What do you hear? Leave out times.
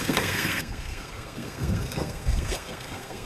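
Wind buffeting the microphone and water slapping against a small fishing boat's hull as it drifts at sea.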